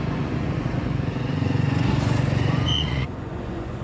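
Road traffic: a vehicle's engine running and growing louder as it passes close by, with a short, shrill blast of a traffic police whistle near the three-second mark. The sound then cuts abruptly to quieter, steady road noise.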